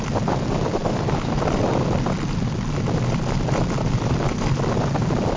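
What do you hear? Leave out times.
Wind buffeting the microphone of a bicycle-mounted camera while riding, over a steady low rumble from the moving bike.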